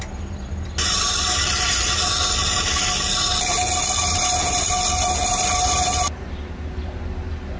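Steel kitchen knife blade ground on a wet, motor-driven grinding wheel: a loud, steady hissing scrape that starts suddenly about half a second in and cuts off sharply about five seconds later, over a low hum.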